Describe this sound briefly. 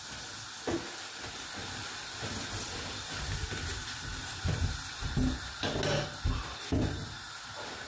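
Potato frittata frying on a low gas flame under a glass lid: a faint, steady sizzle.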